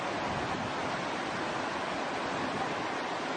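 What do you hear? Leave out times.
Steady rushing of running water, even throughout.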